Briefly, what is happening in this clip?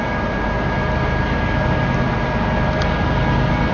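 Approaching Union Pacific freight train led by a GE ES44AC diesel locomotive: a low engine and rail rumble that grows slowly louder as it nears, with several steady high tones held over it.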